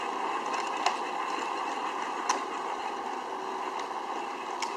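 Peg Perego John Deere Ground Force battery-powered ride-on toy tractor driving on asphalt: a steady whir from its electric motor and gears, and its plastic wheels rolling on the pavement, with a few light clicks.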